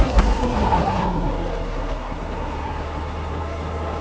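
Steady low rumble of background noise, vehicle-like, somewhat louder in the first second and a half, with a faint whine near the start.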